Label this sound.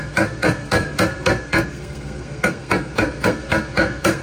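hammer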